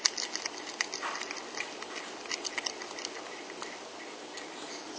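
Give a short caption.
Cat chewing meat up close.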